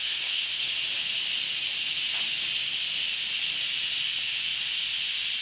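Instant Pot electric pressure cooker venting steam through its pressure-release valve in a manual (quick) release after pressure cooking: a loud, steady, high hiss.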